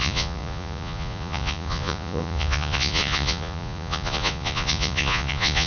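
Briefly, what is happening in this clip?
Typing on a computer keyboard: quick runs of keystrokes broken by short pauses, over a steady low hum.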